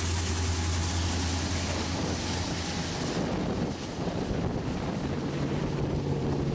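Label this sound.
freight train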